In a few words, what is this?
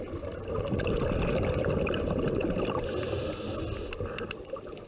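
scuba bubbles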